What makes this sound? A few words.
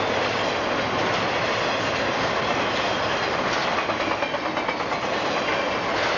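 freight train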